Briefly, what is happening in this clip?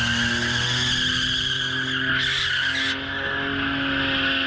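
BMW E34 saloon drifting in circles: its tyres squeal continuously over an engine held at steady revs that dip briefly a few times.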